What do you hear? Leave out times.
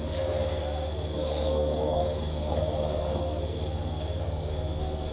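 Steady chorus of crickets and other insects, a few high thin tones held without a break, over a constant low rumble.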